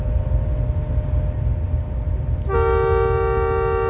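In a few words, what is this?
train horn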